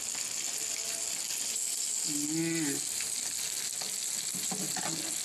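Oil sizzling steadily around galunggong (round scad) frying in a pan, getting louder about one and a half seconds in, while a spatula scrapes stir-fried cabbage out of a nonstick wok. A short hummed voice sound comes about two and a half seconds in.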